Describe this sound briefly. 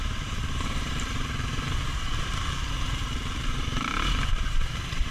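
KTM enduro motorcycle engine running as the bike is ridden along a rough trail, with a steady low rumble and a few sharp knocks and clatter from the bike going over the ground.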